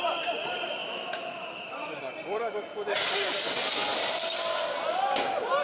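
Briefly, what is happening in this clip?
Scattered shouting voices of a crowd over clinking and crunching broken glass.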